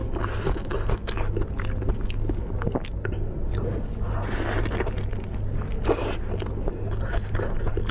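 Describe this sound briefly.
Close-miked chewing with wet tearing and crackling as a lamb-stuffed sheep's stomach is pulled apart by gloved hands, in many irregular small clicks and crackles. A steady low hum runs underneath.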